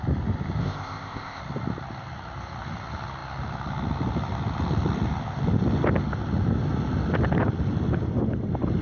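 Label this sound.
tractor engine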